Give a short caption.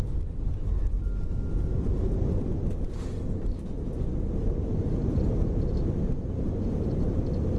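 Cabin noise of an Airbus A340-300 taxiing after landing.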